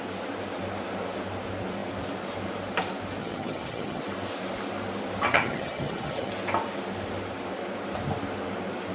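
Hand-scrubbing of steel dishes at a stainless-steel sink, a steady rubbing hiss, with a few sharp clinks of steel utensils knocking together; the loudest clink comes about five and a half seconds in.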